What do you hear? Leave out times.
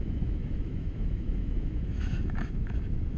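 Wind rushing over an action camera's microphone in paragliding flight: a loud, steady low rumble with occasional short crackles.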